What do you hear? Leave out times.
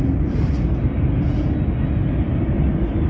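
Distant freight train hauled by two Class 60 diesel locomotives crossing a steel rail bridge: a steady low rumble that holds unbroken throughout.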